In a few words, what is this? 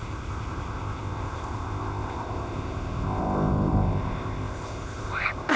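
road traffic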